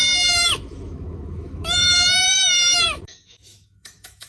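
Tabby kitten meowing loudly in long, level-pitched cries: one ends just under a second in and another follows about a second later, lasting over a second. Near the end there are a few faint clicks.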